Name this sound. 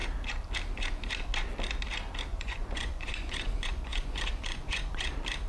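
ratchet wrench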